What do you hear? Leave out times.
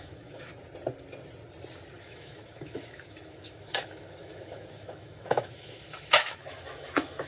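Metal tools and truck differential parts clinking and knocking at irregular intervals.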